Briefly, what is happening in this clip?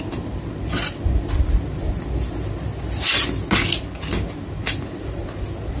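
Stiff paper postcards sliding against each other and rustling as they are flipped through one by one: about a dozen short swishes at irregular intervals.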